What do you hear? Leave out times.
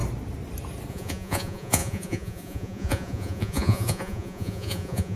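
Adjustable wrench working a brass ball valve on refrigerant piping as it is turned closed: a series of small sharp metal clicks and scrapes.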